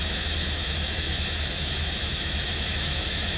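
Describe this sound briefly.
Luscombe 8A light airplane in flight: a steady drone of its piston engine and propeller under a loud rush of wind over an outside-mounted microphone.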